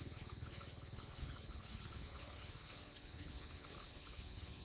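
Chorus of cicadas shrilling steadily and loudly, a continuous high-pitched buzz. Underneath, a passing motor scooter's engine fades away over the first few seconds.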